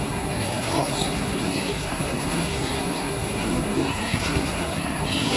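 Steady outdoor background noise with scattered faint short chirps and calls.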